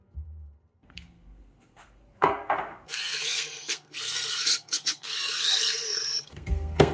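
Cordless drill-driver driving a screw through a plastic corner piece into birch plywood. The motor runs in a few short bursts, its whine sliding up and down with the trigger. A sharp knock comes near the end.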